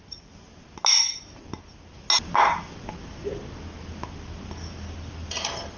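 Sharp clinks of a small bowl knocking against a stainless steel mixing bowl: one about a second in, then two close together, the second the loudest. Near the end a short soft scrape as a spoon goes into the flour.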